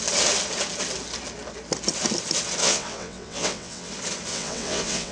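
A girl's breathy laughter, with a few small clicks about one and a half to two and a half seconds in.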